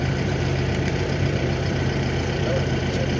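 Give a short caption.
A truck's engine idling steadily, with low voices talking.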